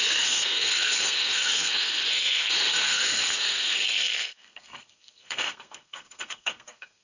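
Stick-welding arc crackling and hissing steadily, cutting off abruptly about four seconds in, followed by a few light clicks and taps.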